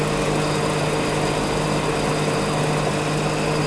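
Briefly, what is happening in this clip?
Manual-dial microwave oven running, a steady even hum from the oven as it heats a cup of milk on the rotating turntable. A few light ticks come late on.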